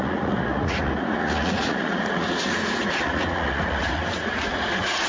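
Office chair casters rolling fast over rough asphalt: a steady grinding rumble with a few sharp clicks.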